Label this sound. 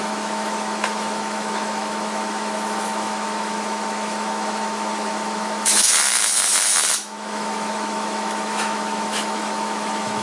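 cordless drill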